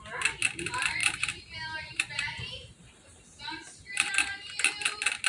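Baby rabbit licking the metal ball-valve spout of a gravity water bottle, a rapid clicking of about six clicks half a second in two runs, the second starting about halfway through.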